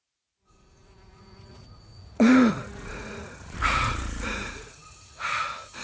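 Fantasy-forest ambience fading in after a second of silence: insect-like buzzing with a thin high whine, then four loud sudden creature-like calls or swooshes about a second and a half apart, the first rising and falling in pitch.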